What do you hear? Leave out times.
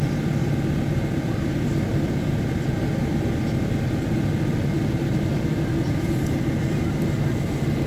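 Steady in-flight cabin noise of a Boeing 777-300ER heard from a window seat: its GE90-115B turbofan engines and the airflow make a loud, even, low-pitched roar, with a few faint steady tones above it.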